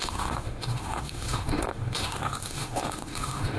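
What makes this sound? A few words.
clay eating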